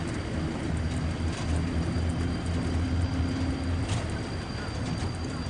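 Vehicle engine running steadily at low speed, a low even hum that grows a little stronger in the middle.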